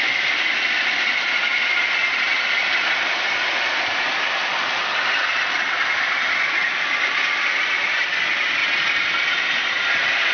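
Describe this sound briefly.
Model trains running on the layout.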